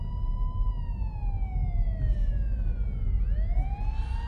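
Emergency-vehicle siren wailing: it rises, falls slowly for a couple of seconds, then begins to rise again about three and a half seconds in. Under it runs the low rumble of a car's engine and road noise, heard from inside the car.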